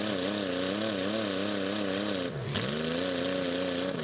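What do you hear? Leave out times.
Demolition derby car's engine revving up and down over and over as it drives and maneuvers, heard up close, with a few sharp knocks along the way.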